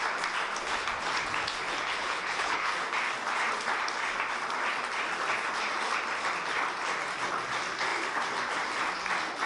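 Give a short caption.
Audience applause.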